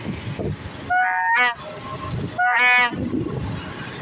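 Two short, loud blasts on a plastic 'baja' toy trumpet, about a second in and again near three seconds, each a high buzzing tone lasting about half a second. Under them is the low running of a motorcycle and the traffic around it.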